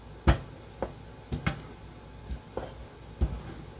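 Rolling pin knocking and clacking against the countertop as biscuit dough is rolled out, about seven short, uneven knocks.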